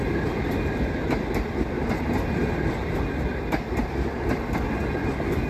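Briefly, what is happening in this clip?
Passenger train coaches rolling past close by: a steady rumble of steel wheels on rail, with sharp clicks as the wheels cross rail joints.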